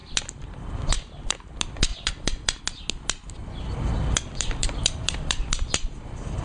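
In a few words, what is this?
stone knapping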